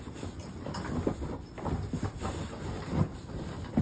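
A large cardboard shipping box and the packing inside it being handled: irregular scraping, rustling and knocks, with a sharp knock right at the start.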